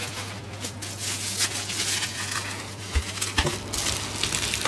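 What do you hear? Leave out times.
A cardboard shipping box being opened and its contents unwrapped.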